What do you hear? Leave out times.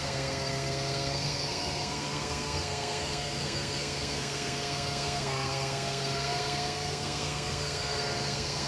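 Pneumatic 3x4 sander with a foam abrasive pad running steadily, sanding a flat MDF panel as the robot arm moves it.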